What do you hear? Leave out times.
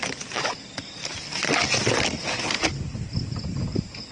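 Mango leaves and twigs scraping and crackling against a pole-mounted camera as it is pulled out of the tree.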